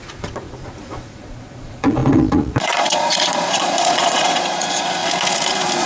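Small clicks, taps and light metal clatter of hardware being handled as a steel mounting plate is fitted and fastened inside a CNC control cabinet, sparse at first and becoming a denser run of clicks about two and a half seconds in.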